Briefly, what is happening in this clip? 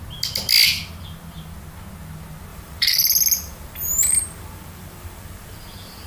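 Orange-headed thrush singing loudly in short phrases of fast whistled notes that glide up and down.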